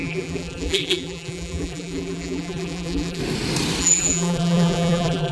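Street traffic noise, with a motor vehicle's engine running close by and getting louder about three and a half seconds in. A couple of sharp clicks sound about half a second in.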